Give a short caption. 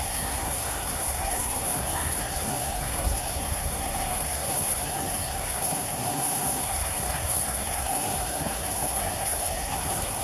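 Steady high-pitched chirring of meadow insects such as crickets, with a low rumbling noise underneath.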